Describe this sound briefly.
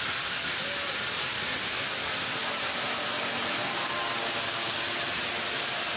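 MÁV Class 424 steam locomotive venting steam in a loud, steady hiss, with faint crowd voices behind it.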